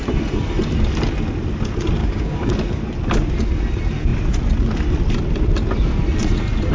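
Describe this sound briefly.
Outdoor street ambience: a steady low rumble with scattered short clicks and taps.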